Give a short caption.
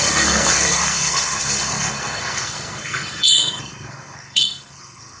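A motor vehicle passing by.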